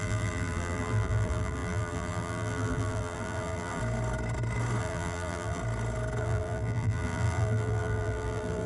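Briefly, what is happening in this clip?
Wood lathe running steadily while a long hollowing bar cuts inside a spinning segmented wood vase, a constant motor hum with the hiss of the cutter.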